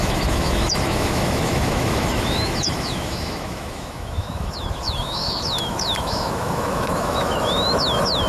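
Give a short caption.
Outdoor ambience: a bird calls repeatedly in short, high, falling chirps, often two or three together, over a low rumble.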